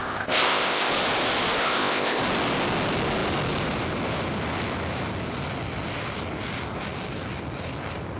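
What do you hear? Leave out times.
Rocket motor of a short-range ballistic missile firing from a rail-car launcher.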